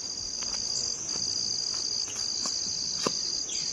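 Summer insect chorus: a steady high-pitched trill, with another insect trilling in long phrases of a second or so broken by short gaps. A faint click comes about three seconds in, and a short falling call begins near the end.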